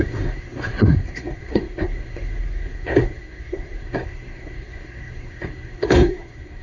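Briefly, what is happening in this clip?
Scattered light clicks and taps of a soldering iron tip and hand tools working against a lithium battery pack's circuit board and its solder tabs.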